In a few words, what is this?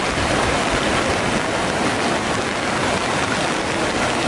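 floodwater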